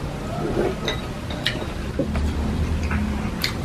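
Eating at a table close to the microphone: a few light, sharp clicks and taps spread out over a low steady hum.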